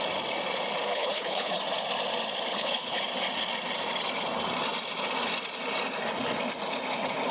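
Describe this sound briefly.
Gulfstream G200 business jet taxiing at low power, its twin Pratt & Whitney Canada PW306A turbofans giving a steady whine.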